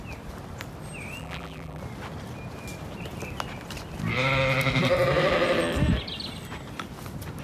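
A Zwartbles sheep giving one long, wavering bleat of about two seconds, a little past the middle.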